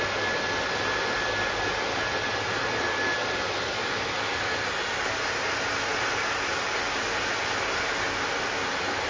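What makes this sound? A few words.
hair dryer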